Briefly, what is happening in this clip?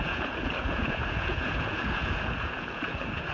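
Water splashing and sloshing as a large dog wades through shallow water towing a small kayak on a rope.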